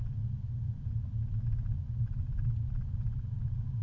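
Steady low rumble of a car driving on a paved road, heard from inside the cabin.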